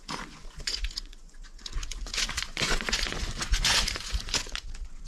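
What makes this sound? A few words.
crunching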